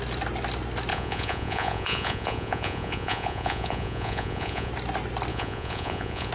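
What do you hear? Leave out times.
Hand socket ratchet clicking in short, uneven runs while tightening the mounting bolts of a mechanical fuel pump, with a few sharper metal knocks of the tool against the bolts.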